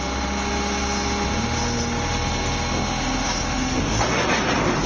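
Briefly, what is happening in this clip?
Heavy machinery running with a steady low drone: a wheel loader's diesel engine beside a stone-splitting machine.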